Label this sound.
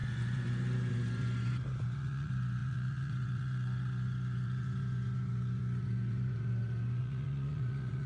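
car engine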